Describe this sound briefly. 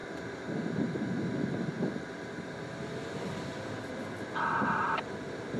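Diesel-electric locomotive running as it rolls along the track.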